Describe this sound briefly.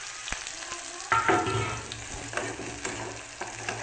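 Sliced onion sizzling in hot oil in an aluminium kadai, stirred with a metal spatula that scrapes and clicks against the pan again and again.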